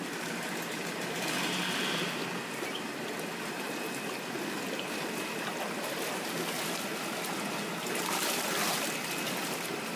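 Water splashing and sloshing in a shallow holding pool as workers wade and handle large catfish, over a steady rush of running water. A louder burst of splashing comes about eight and a half seconds in.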